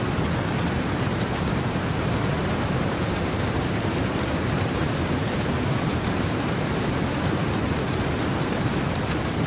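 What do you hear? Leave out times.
Steady rain and wind: one continuous, even noise, heaviest in the low range, with no single drops, thunder claps or breaks standing out.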